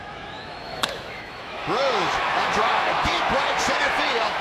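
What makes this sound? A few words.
baseball bat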